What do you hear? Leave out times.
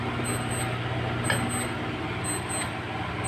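Small metal clinks of a miniature steel serving spoon against a tiny steel pan and bowl.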